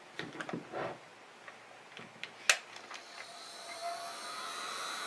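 Heat gun switched on with a click about two and a half seconds in, its fan motor spinning up with a whine that rises in pitch and grows steadily louder, as it is run to fuse a coat of encaustic wax.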